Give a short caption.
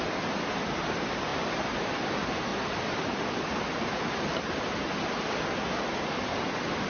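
Small waterfall pouring into a rocky pool.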